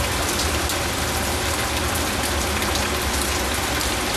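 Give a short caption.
Steady rain falling on lawn and floodwater.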